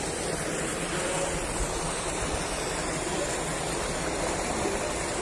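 Steady rush of water running into the stone basin of an old masonry dam reservoir.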